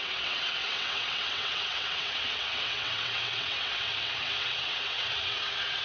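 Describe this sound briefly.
Electric hand drill running steadily, its bit cutting into a wheel rim's stud hole to enlarge a hole that was too narrow for the studs.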